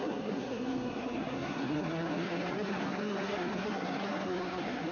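White-Westinghouse countertop microwave oven running on its pizza setting: a steady hum of the fan and magnetron. It opens with a short keypad beep, and a deeper hum comes in about two seconds in.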